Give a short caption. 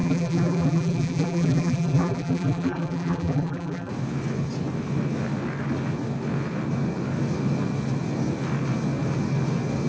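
Ferry engines running with a steady low drone, mixed with the rush of wind and water on deck.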